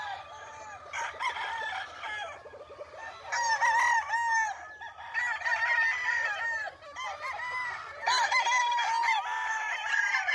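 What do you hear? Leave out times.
Several gamefowl roosters crowing one after another, their crows often overlapping, with a few short gaps between bouts.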